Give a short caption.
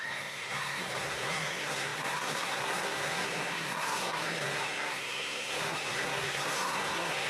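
Electric hand mixer beating cream cheese with sesame dressing.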